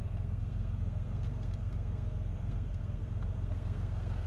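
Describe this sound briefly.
Porsche 911 flat-six engine idling with a steady low rumble, with a few light clicks.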